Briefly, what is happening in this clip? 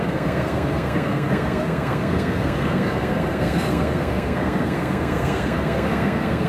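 New York City subway car of the N train running at speed, heard from inside the car as a steady, loud rumble of wheels on rails.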